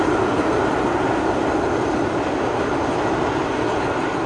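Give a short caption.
Gresley A4 Pacific steam locomotive Mallard and its coaches passing at speed.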